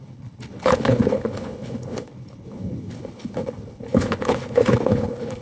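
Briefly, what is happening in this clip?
Dry, gritty charcoal chunk crumbled and crushed between bare hands, with dust and grit pattering into a plastic tub.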